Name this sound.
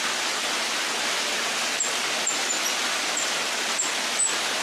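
bird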